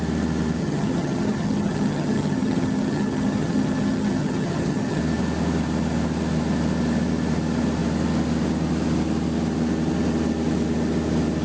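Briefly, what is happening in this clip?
Seaplane's propeller engine running steadily in flight, heard from inside the cabin as a loud, even drone.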